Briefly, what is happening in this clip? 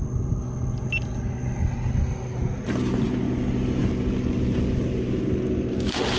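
A boat's engine idling steadily.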